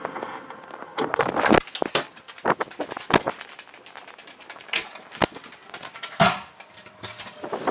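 Irregular knocks and clicks from footsteps and from handling an action camera while walking along a corridor, with a cluster of small metallic clicks near the end as a door handle is worked.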